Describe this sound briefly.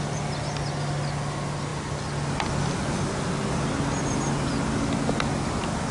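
A steady low engine hum.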